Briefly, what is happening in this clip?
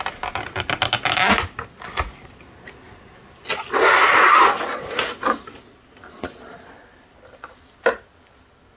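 Clear plastic display box and packaging of a model locomotive being opened.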